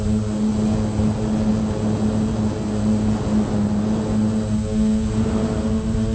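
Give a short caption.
Quadcopter's four Multistar 2213 980 kV brushless motors spinning 9×4.7 Gemfan props in flight, a loud steady buzzing whine heard from the onboard camera.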